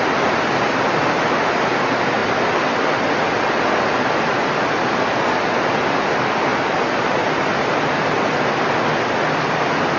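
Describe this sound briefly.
Heavy rain falling steadily, an even hiss with no thunder.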